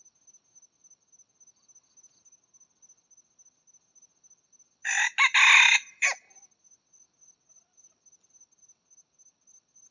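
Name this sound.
junglefowl rooster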